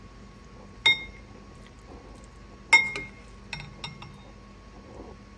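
A metal spoon clinking against a ceramic serving bowl: two sharp, briefly ringing clinks about two seconds apart, the second the louder, then a couple of lighter taps.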